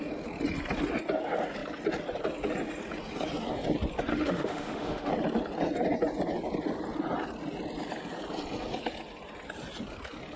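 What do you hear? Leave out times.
Giant Reign E+ electric mountain bike ridden downhill over a steep trail: continuous tyre and riding noise with rattles and knocks from bumps throughout.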